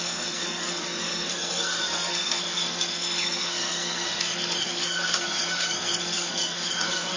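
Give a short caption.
Electric hand planer running and shaving the edge of a thick solid-wood round table top, its high cutting whine wavering in pitch as it moves.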